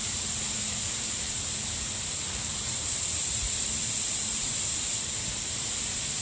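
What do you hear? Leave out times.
Water sprinkler spraying: a steady high hiss of spray with no ticking rhythm.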